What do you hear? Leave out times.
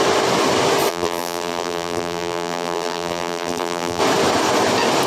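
Steady hum and hiss from a lake aeration fountain's pump and spray, with a constant mid-pitched tone under an even rush of noise.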